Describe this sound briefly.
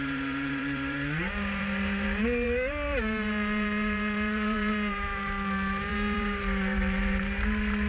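Traxxas Spartan RC boat's brushless electric motor running under way, a loud whine whose pitch follows the throttle.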